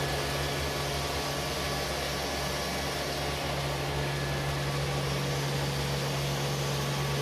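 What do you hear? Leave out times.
Neato D7 and Samsung POWERbot VR9300 robot vacuums running at the same time: a steady whir of suction fans over a low, even hum.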